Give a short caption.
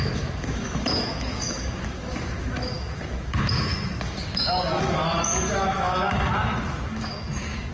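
A basketball bouncing on a hardwood gym floor in scattered knocks, with sneakers squeaking as players move. Spectators and players call out.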